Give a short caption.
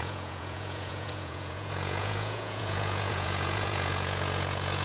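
Tractor diesel engine labouring under the load of a fully laden sugarcane trailer, strained hard enough that the front wheels lift off the ground.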